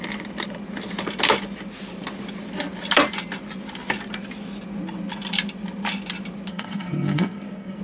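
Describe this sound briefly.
Plastic joints and parts of a Wizardragon action-figure toy clicking and clacking as it is folded by hand into its kick form. The clicks are scattered and irregular.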